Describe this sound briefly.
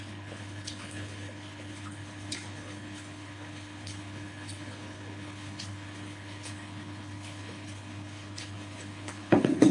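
Eating by hand from a ceramic plate: fingers scraping rice grains across the plate.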